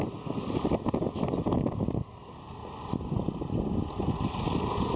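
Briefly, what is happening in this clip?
A two-wheeler's small engine running while riding along a rough dirt track, with heavy wind buffeting the microphone.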